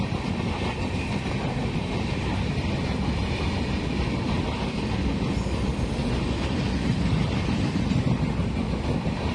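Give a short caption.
Indian Railways LHB passenger coaches passing close at speed: a continuous rush of wheels on rail with a rhythmic clickety-clack.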